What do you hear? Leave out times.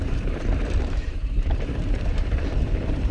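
Mountain bike descending a loose, dusty dirt trail at speed: wind rushing over the camera microphone mixed with tyre noise and the rattle of the bike over the ground, with a few sharp clicks.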